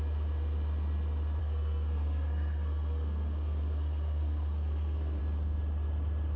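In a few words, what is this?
diesel locomotive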